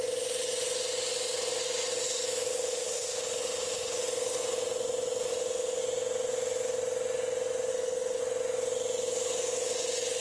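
Airbrush spraying paint: a steady hiss of air over the steady hum of the airbrush compressor, both cutting off about half a second before the end.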